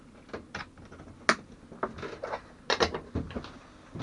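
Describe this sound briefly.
Irregular metallic clicks, knocks and clunks as an aluminium coffee pot is set onto a small camping-stove burner and the stove's aluminium gimbal frame is handled.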